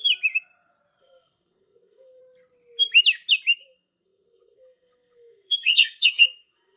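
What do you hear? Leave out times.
Young sooty-headed bulbul singing.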